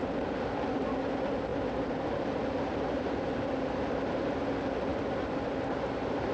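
Moving passenger train heard from inside the car: a steady rumble with an even hum.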